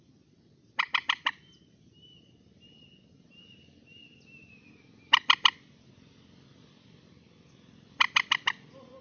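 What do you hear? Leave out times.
Common moorhen calling.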